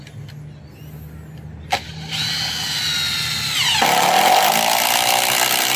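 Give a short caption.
Makita cordless impact driver in its auto mode driving a screw.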